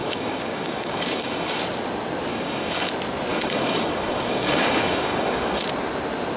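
Small dry twigs and bark rustling and clicking as they are laid onto a wire grill, then a single sharp click just before the end as a lighter is struck.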